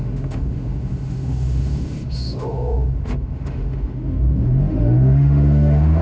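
Piaggio Ape 50's small two-stroke engine running while driving, heard inside the cab. About four and a half seconds in, its pitch rises and it gets louder as it accelerates. A few short knocks or rattles come earlier.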